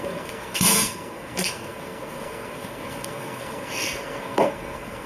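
Lips smacking as they press together to spread freshly applied lipstick: a few short, sharp smacks, the loudest about a second in and another about four and a half seconds in, with a softer one and a brief breathy hiss between them.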